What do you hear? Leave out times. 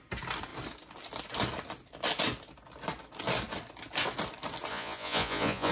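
Clear plastic bags crinkling and bagged plastic kit sprues clicking and knocking on the work surface as they are handled, in irregular bursts.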